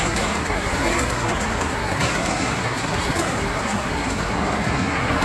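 Steady outdoor city background noise, mostly road traffic, with a deep rumble underneath and no distinct events.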